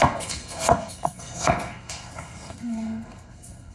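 Chef's knife chopping food on a cutting board: three sharp strikes and a softer one, about half a second apart, then a pause.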